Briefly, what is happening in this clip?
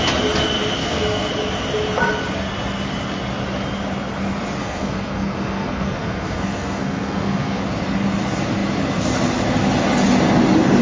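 Electric suburban trains running through a station: one pulls away with a steady whine of several tones.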